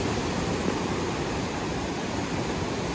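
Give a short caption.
Water rushing through a dam's spillway channel, a loud steady rush of noise.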